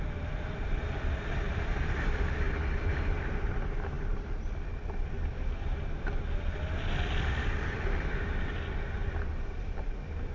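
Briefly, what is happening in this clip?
Wind rushing over the microphone of a camera carried in paraglider flight.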